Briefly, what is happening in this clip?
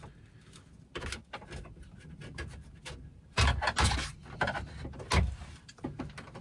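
Plastic console trim being pried at with a plastic trim tool and a screwdriver: irregular clicks, scrapes and small knocks as the handbrake switch unit is levered loose, with a few sharper snaps of plastic clips along the way.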